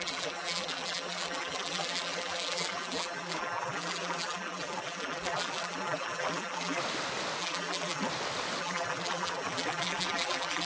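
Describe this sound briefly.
Shallow river water rushing and splashing over stones, a steady, continuous rush.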